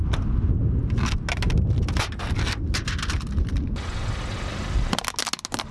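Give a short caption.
A car tyre rolls slowly over aluminium foil trays, crushing them with bursts of crinkling and crackling.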